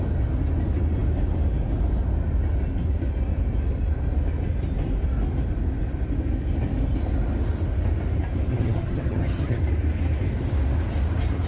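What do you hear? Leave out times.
Freight cars of a manifest train rolling past: a steady, loud rumble of steel wheels on rail with scattered clicks and clacks as the wheels pass over rail joints.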